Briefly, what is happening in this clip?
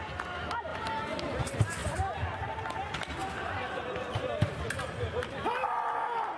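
Indistinct voices in a large fencing hall, with sharp thuds and clicks of fencers' footwork on the piste.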